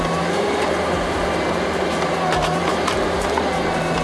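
Westtech Woodcracker hydraulic felling shear on a wheeled excavator cutting through a tree trunk: the wood cracks and splinters several times around the middle, over the steady running of the excavator's diesel engine.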